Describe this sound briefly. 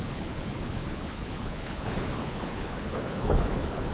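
Steady rain with thunder.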